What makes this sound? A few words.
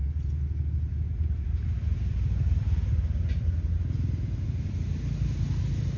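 engine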